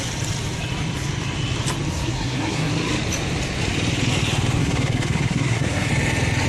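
A motor vehicle engine running close by in street traffic, swelling louder about halfway through and then easing off a little.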